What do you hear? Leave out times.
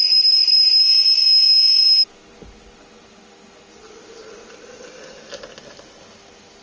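Stainless-steel stovetop whistling kettle whistling at the boil: a loud, steady whistle that creeps slightly higher in pitch.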